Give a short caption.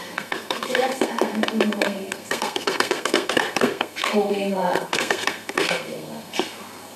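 Metal spoon clicking and scraping against a small bowl as it stirs a thick, gooey soap mixture, in many quick irregular clicks. A voice talks in the background at times.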